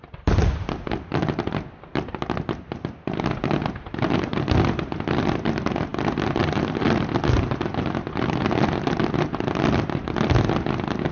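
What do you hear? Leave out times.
Aerial firework shells bursting in a dense, unbroken barrage.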